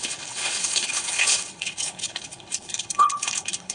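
Takeout food packaging being handled: irregular rustling and crinkling of paper wrappers and a container, with a short high tone about three seconds in.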